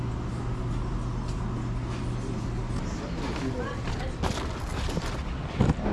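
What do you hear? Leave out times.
Fast-food restaurant counter ambience.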